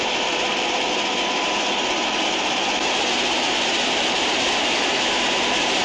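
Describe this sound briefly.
Claas Jaguar 980 forage harvester chopping standing maize, its engine and chopping gear running loud and steady with a constant whine.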